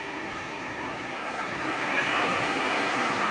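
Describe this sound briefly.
Handheld hair dryer blowing steadily, a rush of air over a constant motor hum.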